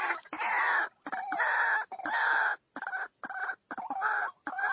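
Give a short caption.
White-breasted waterhen calls: first a few quick short notes.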